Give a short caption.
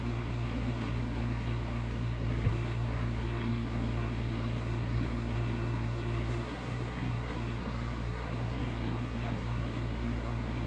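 A steady low hum with several fixed pitches, running unchanged, with no speech audible.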